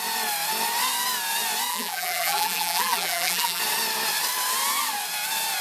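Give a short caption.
Racing-quadcopter brushless motors and propellers (DJI Snail) whining, the pitch rising and falling with each throttle change.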